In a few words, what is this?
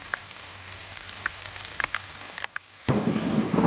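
thunderstorm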